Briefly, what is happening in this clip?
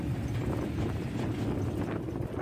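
Engine and road rumble heard from inside the rear cabin of a moving passenger vehicle, steady and loud, with short rattles and knocks from the body.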